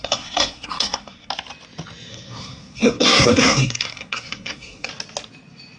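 Plastic clicks and knocks of a plug being fitted and pushed into a switchboard socket, then a louder rasping burst of under a second about three seconds in, followed by a few small clicks.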